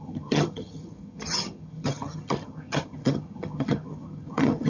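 Plastic Lego bricks clicking and clattering as pieces are picked up and set down on a hard tabletop: a string of separate sharp clicks, the loudest right at the start, with a brief rustle about one and a half seconds in.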